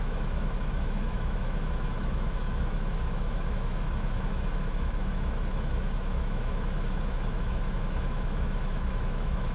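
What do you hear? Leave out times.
Peterbilt 379's Cummins diesel idling through straight pipes, a steady low rumble heard from inside the cab.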